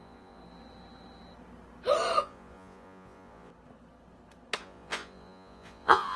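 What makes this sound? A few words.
computer keyboard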